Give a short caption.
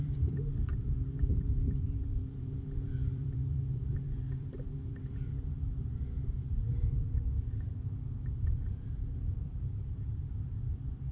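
A steady low motor hum over a continuous rumble, with a few faint clicks.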